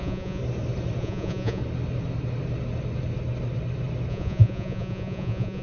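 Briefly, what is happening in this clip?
John Deere combine harvester running, heard from inside the cab while it unloads grain into a cart on the go: a steady mechanical drone with a strong low hum.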